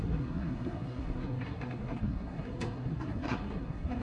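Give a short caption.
Steady low machine hum with scattered metallic clinks and knocks as a steel chassis brace and its hardware are lined up and fitted by hand.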